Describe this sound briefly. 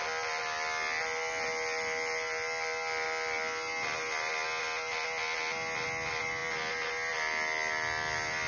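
Small cordless pet clipper buzzing steadily as it trims the hair between a dog's paw pads.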